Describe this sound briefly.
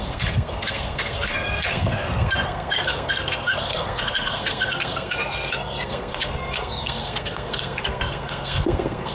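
Birds calling: many short chirps throughout, with two longer calls later on that rise and fall in pitch, over scattered sharp clicks.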